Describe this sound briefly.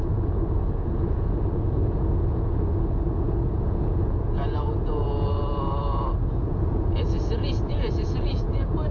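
Loud, steady road and engine rumble inside a moving Proton X50's cabin, with a man's voice talking on and off over it.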